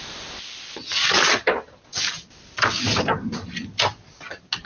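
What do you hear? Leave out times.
Handling noise close to a microphone.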